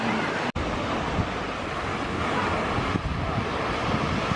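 Small waves breaking and washing up a sandy shore, with wind buffeting the microphone. The sound drops out for an instant under a second in, then goes on with more wind rumble.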